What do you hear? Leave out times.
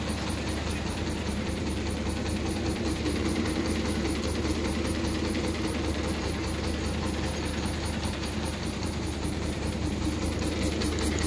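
416B fabric pleating machine running.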